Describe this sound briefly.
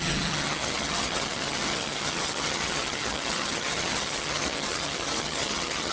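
Steady rain with low rolls of distant thunder.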